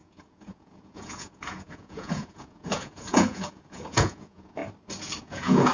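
Things being rummaged through on a cabinet shelf: irregular rustling and rubbing of boxes and bags, with a sharp knock about three and a half seconds in.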